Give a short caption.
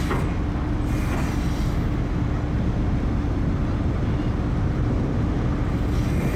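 Steady low rumble and hum of the car ferry Calanthe Okushiri's engines heard on board, with a hiss of wind and water above it that fades in and out several times.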